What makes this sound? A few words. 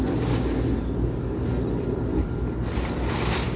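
rake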